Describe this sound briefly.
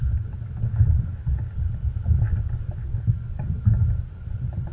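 Uneven low rumble of wind on the microphone and water slapping against a small boat's hull, with scattered light clicks from the spinning reel as a hooked fish is played on a heavily bent rod.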